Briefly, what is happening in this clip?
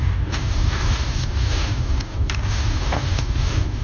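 Pages of a hardback cookbook being turned by hand, with scattered paper rustles and light clicks over a steady low hum.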